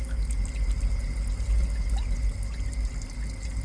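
Steady low hum under a faint even hiss of background ambience, with no distinct events.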